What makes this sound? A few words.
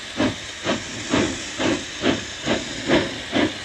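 steam locomotive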